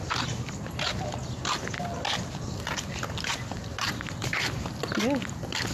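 Footsteps on a concrete sidewalk, light steps about two a second, mixed with the knocks and rubbing of a phone carried in the hand while walking.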